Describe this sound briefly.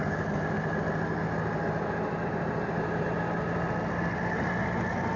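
Diesel train running, heard from inside a carriage.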